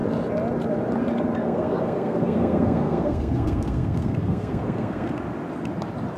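Vehicle engines running with indistinct voices over a rough, noisy background.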